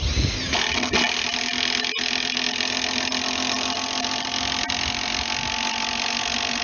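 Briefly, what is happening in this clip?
Power drill driving a 10-inch timber screw into pine timber.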